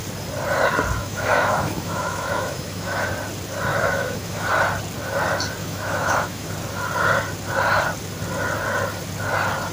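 A Labrador retriever's faint, rhythmic sniffing and breathing, about one and a half breaths a second.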